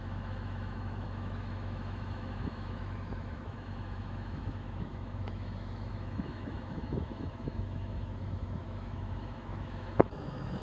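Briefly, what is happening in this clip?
Gleaner R55 combine running close up while unloading grain through its auger into a truck: a loud, steady engine and machinery drone.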